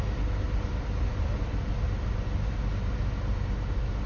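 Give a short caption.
Piper PA-38 Tomahawk's four-cylinder Lycoming O-235 engine and propeller droning steadily in the cabin through final approach and landing.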